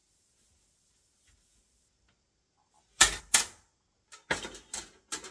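Hinged panels of a folding range splash guard knocking and clacking against each other and the countertop as they are folded and moved. Quiet for about three seconds, then two sharp knocks about half a second apart, followed by a run of lighter clacks.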